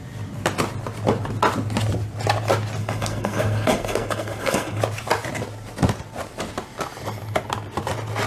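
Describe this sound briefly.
Hands opening a Topps Chrome Black trading-card box: cardboard and plastic packaging crinkling and tearing, with scattered small clicks and rustles over a steady low hum.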